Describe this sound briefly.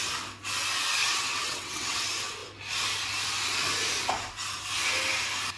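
Two WLToys micro RC drift cars (K989 and K969) driving and sliding on a mat track: a steady rushing whir from their small electric motors and gears, with the hard drift tyres scrubbing on the mat, rising and falling with throttle.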